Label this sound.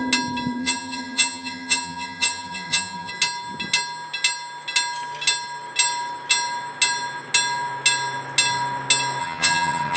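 crossing bell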